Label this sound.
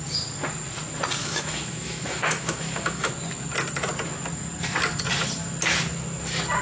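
rooster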